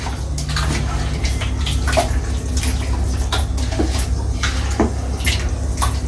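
A hand squishing and turning raw chicken pieces in a thick yogurt-and-spice marinade in a steel pot: irregular wet squelches and small clicks over a steady low hum.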